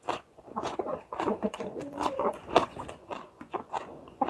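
Close-up eating sounds: a man chewing and biting on a mouthful of green papaya salad and rice noodles eaten by hand, with crunches coming three or four times a second.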